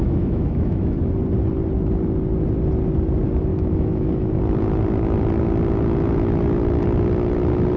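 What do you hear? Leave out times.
Husqvarna Vitpilen 401's single-cylinder engine pulling under way at road speed.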